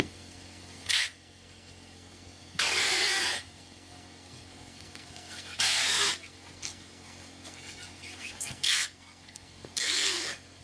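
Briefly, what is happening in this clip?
Handling of packaging and faucet parts.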